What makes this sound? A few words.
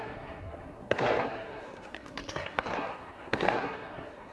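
fireworks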